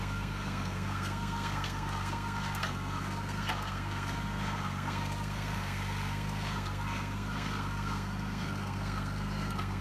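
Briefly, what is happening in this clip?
Tractor engine running steadily while towing a New Holland small square baler, with a steady whine from the drive and the baler's mechanism knocking in an even, repeating rhythm.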